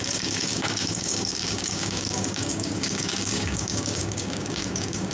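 Homemade ghee melting in a kadhai over a gas flame, giving a faint steady sizzle with scattered crackles and one sharp click about a second in. A spoon stirs the softening lump near the end.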